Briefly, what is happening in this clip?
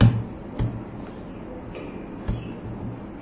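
Handling noise from a small cardboard box being turned and marked with a pen: a few sharp knocks and taps.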